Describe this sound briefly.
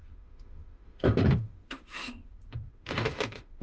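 Handling noise from working a thin wire and hand tools around metal pipes and a strap: small clicks and rustles.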